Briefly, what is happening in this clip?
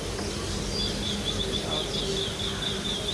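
Outdoor garden ambience.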